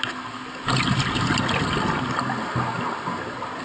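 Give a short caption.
Scuba diver breathing through a regulator, heard from inside the camera's underwater housing: a short hissing inhale.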